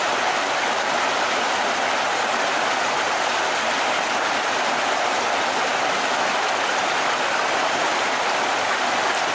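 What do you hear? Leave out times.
A steady, unchanging rushing hiss, even throughout, with no rhythm or separate events.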